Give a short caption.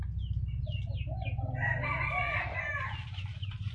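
Caged watercock calling.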